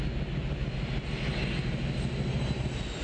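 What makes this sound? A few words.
freight train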